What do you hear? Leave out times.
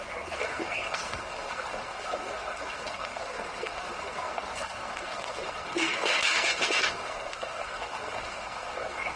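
Water trickling and dribbling into a bucket.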